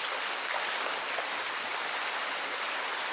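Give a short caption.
Shallow stream rushing steadily over rock slabs and small cascades.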